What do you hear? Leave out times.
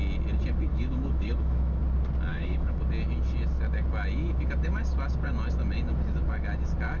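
Cab interior of a Mercedes-Benz Atego 3030 truck under way: a steady, loud diesel engine drone with road noise.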